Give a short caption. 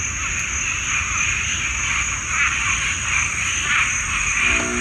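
Dense night chorus of many frogs calling at once: a breeding chorus of overlapping croaks, with a steady high-pitched drone underneath.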